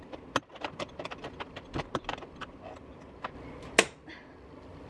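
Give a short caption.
A wood-foam venetian blind being fitted into no-drill hook brackets: handling clicks, knocks and light rattles of the headrail and slats.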